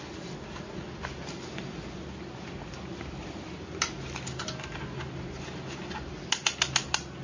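Clamp meter being handled: one sharp click about four seconds in, then a quick run of about seven sharp clicks near the end as its rotary selector dial is turned through its detents. A low steady hum lies underneath.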